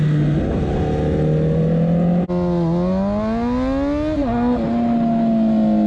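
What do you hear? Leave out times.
Sport motorcycle engine riding under power.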